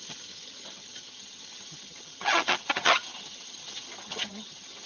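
Rustling and crinkling of a cardboard grocery box and its plastic packing strap and packaging being handled. There is a short loud cluster about two and a half to three seconds in and a smaller burst near four and a half seconds, over a faint steady hiss.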